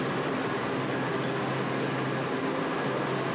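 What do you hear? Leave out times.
Kawasaki 7000-series subway trains in an underground station: one pulls out and the next rolls in along the platform and brakes to a stop.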